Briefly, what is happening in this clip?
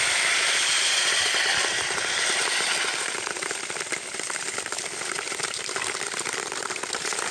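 Long-distance skate blades scraping and hissing over clear black ice, a steady crackly hiss.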